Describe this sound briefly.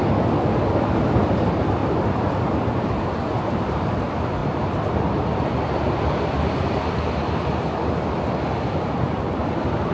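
Steady rushing wind and road noise from a moving bicycle, picked up by a chest-mounted camera's microphone.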